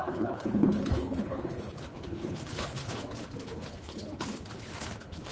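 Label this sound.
football match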